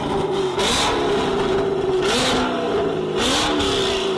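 A car engine revving hard, its pitch climbing and then dropping back several times, about once every second or so.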